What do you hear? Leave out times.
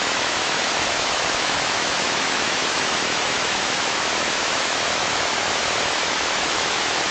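Analog FPV receiver audio losing the signal from the plane.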